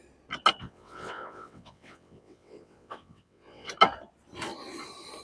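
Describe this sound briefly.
A ratcheting farm jack being pumped by its long handle to lift a hay rake: irregular sharp metallic clicks and clanks as the jack takes each step up.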